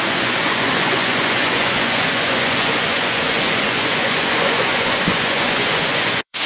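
Waterfall rushing steadily. After a brief break about six and a half seconds in, the rush comes back louder and hissier, as if heard closer to the falling spray.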